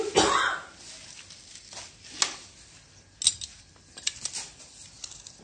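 A pipe wrench and a brass pipe fitting being handled: a few sharp clicks and knocks. A louder, short rasping sound comes about three quarters of half a second in.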